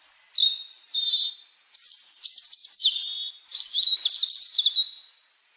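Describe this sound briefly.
European robin singing: short phrases of high, thin, warbling notes separated by pauses.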